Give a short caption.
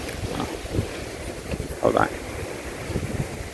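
Wind buffeting the microphone, a low uneven rumble.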